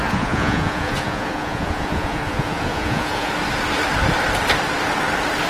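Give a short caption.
Outdoor road noise with wind rumbling on the microphone.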